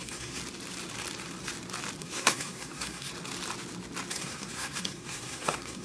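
Tissue paper rustling and crinkling as it is unfolded by hand, with scattered sharp crackles, the loudest about two seconds in.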